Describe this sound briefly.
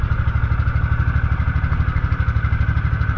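Outrigger boat's motor running steadily as the boat cruises, a constant engine drone with a fast even pulse.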